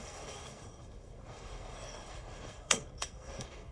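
Mostly near silence. About three seconds in come two short, sharp clicks a fraction of a second apart, then a few fainter ticks, as a piece of heat-resistant tape is pulled and torn off a hand-held tape dispenser.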